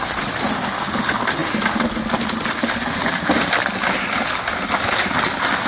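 Shoprider TE889NR mobility scooter driving over loose gravel: the tyres crunch and crackle on the stones, with a faint steady hum from its electric drive motor.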